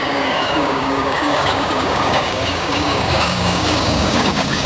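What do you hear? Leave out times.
Renault Clio Rally5 rally car's 1.3-litre turbocharged four-cylinder engine revving hard through the gears on a special stage, its pitch climbing and dropping back at each gear change, several runs in a row as the car accelerates out of corners.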